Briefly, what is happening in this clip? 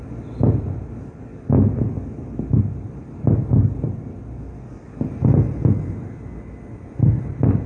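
Distant aerial fireworks shells going off, a long irregular series of low thuds, sometimes two or three in quick succession, each fading away.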